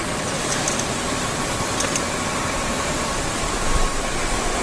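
Steady machinery noise with a thin, constant high whine and a few faint clicks.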